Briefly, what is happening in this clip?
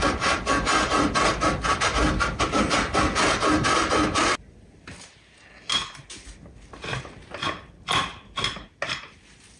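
Parmesan being rubbed on a hand grater.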